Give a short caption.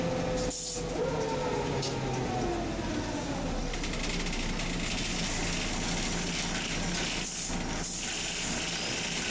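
Inside a Neoplan/ΕΛΒΟ N4007 city bus.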